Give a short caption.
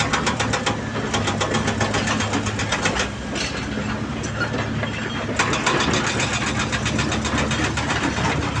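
Heavy diesel earthmoving machines (excavators and a crawler bulldozer) running, over the rapid, steady hammering of a hydraulic rock breaker on an excavator, with a few louder knocks standing out.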